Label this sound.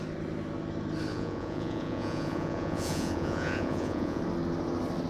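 vehicle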